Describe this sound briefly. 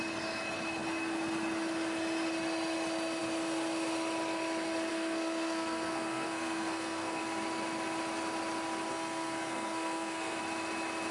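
Jaroma DSFA 40 thickness planer running steadily, a constant hum-whine over a rushing noise.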